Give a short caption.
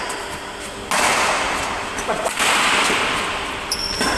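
Badminton rackets striking the shuttlecock in a doubles rally.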